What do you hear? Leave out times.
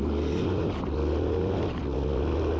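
Wind rushing over an outside-mounted camera on a pickup towing a flatbed trailer at road speed, together with the tyre and road noise of truck and trailer.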